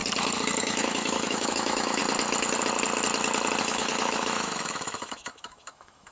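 Homelite 25cc two-stroke string-trimmer engine, converted for giant-scale RC airplanes, running with an 18x6 propeller, then shut off about four seconds in and spinning down to a stop within about a second.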